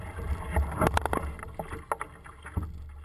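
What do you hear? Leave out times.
Water slapping and splashing against the hull of an Optimist sailing dinghy under way in choppy water, with wind rumbling on the microphone and frequent irregular knocks.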